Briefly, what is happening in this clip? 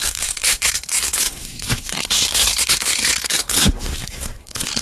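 Hook-and-loop (Velcro) strips being repeatedly peeled apart and pressed back together close to the microphone.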